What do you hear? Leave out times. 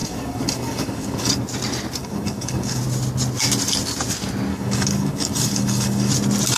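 Hand pruning shears snipping thorns and twigs off a citrus tree.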